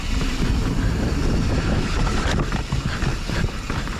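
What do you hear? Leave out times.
Mountain bike descending a rough dirt and rock trail: tyres rolling and the bike rattling over bumps.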